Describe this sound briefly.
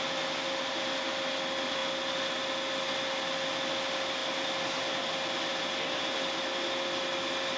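Daewoo DNB-130R CNC horizontal boring mill running with its spindle turning: a steady motor-and-gear whine with several held tones over an even hum.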